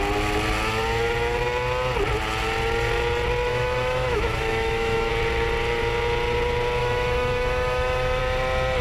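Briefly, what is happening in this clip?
Yamaha R6 sportbike's inline-four engine running hard at high revs.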